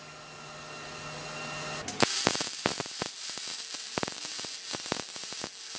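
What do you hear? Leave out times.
Electric arc welding on steel trailer-frame tubing: the arc crackles and hisses in several separate welding runs, each starting and stopping abruptly.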